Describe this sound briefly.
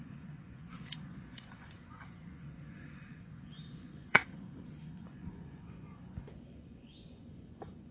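Handling noise from a plastic bug-viewer container as its magnifying lid is worked off.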